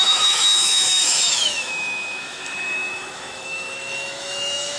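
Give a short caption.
Electric ducted fan (Hobbyking 64 mm, 4300 kV) of a radio-controlled L-39 Albatros model jet whining in flight.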